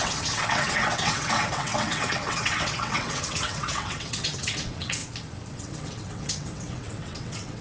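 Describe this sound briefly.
Water running out of a tub spout and splashing into the tub, slowly tapering off. The house supply is shut off and the valve has been opened to relieve pressure, so this is the water left in the pipes draining down.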